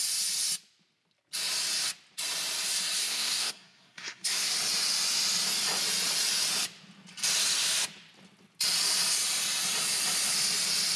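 Pressurised liquid cleaner hissing as it is sprayed over an old truck's asbestos drum-brake parts, in about six long bursts with short pauses between them. The parts are being washed down with liquid so the brake dust is not blown into the air.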